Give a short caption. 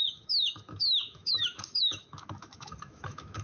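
Red junglefowl chick distress calls: loud, high-pitched peeps, each falling in pitch, repeated in quick runs with short pauses between. It is the crying call of a lost chick calling for its mother.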